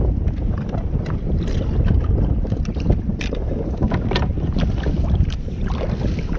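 Wind blowing across the microphone of a fishing kayak on choppy sea, with water slapping against the hull. Scattered sharp clicks and small knocks come from the boat and its gear.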